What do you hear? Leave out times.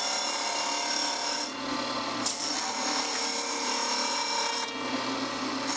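Bench disc sander running with a steady motor hum while a wooden briar pipe blank is pressed against the spinning abrasive disc, giving a coarse sanding hiss.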